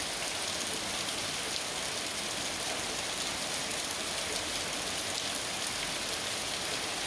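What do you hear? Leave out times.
Steady rain falling, an even hiss dotted with many small drop ticks that holds unchanged throughout.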